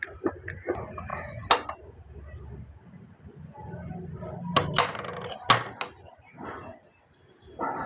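Dry baked-clay discs clicking and clinking against a steel plate. About halfway through, one is slid and lifted off the plate with a scrape and two sharp clinks; before that comes a run of small crisp clicks.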